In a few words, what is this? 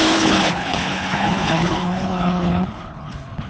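drift car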